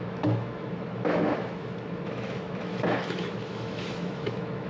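Handling noise as drone-kit items are moved and set down: three sharp knocks with a short clatter, about half a second, 1.3 seconds and 3 seconds in, over a faint steady hum.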